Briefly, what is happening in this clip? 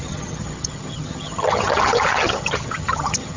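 Three bursts of rustling and scraping as a fish is pulled out of a woven bamboo fish trap by hand.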